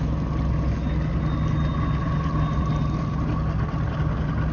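Boat outboard motor running steadily: a low drone with a faint whine over it. The sound drops out for an instant near the end.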